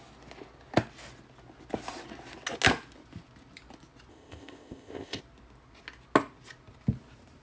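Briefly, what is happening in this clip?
Plastic food packaging being handled.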